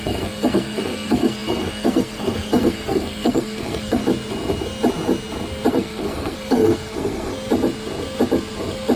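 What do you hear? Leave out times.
Ultimaker 2 Extended 3D printer running a print.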